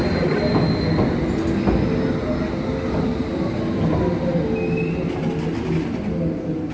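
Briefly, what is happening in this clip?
London Underground S Stock train running along the platform.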